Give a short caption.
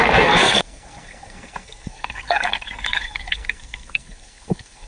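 Scuba diver breathing through a regulator underwater.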